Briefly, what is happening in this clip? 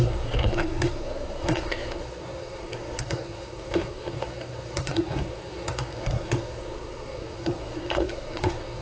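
Computer keyboard keys and mouse buttons clicking irregularly.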